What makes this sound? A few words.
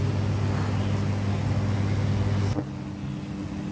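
machine hum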